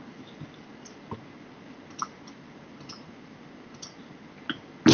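Computer mouse clicking, faint single clicks about once a second, then one much louder sharp knock near the end.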